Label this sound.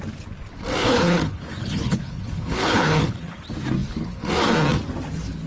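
boat oar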